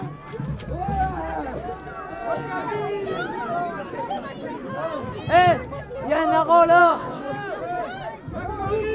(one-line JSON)
{"title": "Pl. du Village, Dunkerque, France - Carnaval de Dunkerque - Mardyck", "date": "2020-02-15 16:00:00", "description": "Dans le cadre du Carnaval de Dunkerque - Bourg de Mardyck (Département du Nord)\nBande (défilée) de Mardyck\n\"Libérez les harengs !\" - le défilée prend fin...", "latitude": "51.02", "longitude": "2.25", "altitude": "3", "timezone": "Europe/Paris"}